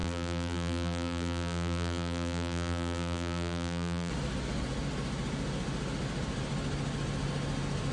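1954 Volkswagen Beetle's air-cooled flat-four engine idling during its warm-up after a cold start, heard from inside the cabin. It runs steadily, with a slight change in its note about halfway through.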